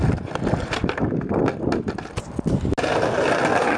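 Skateboard rolling over rough paving: a steady, gritty wheel rumble with a few sharp knocks from the board.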